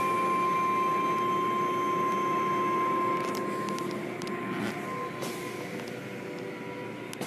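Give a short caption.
Automatic car wash machinery running: cloth wash strips and brushes slapping and rubbing over the car amid water spray and motor rumble.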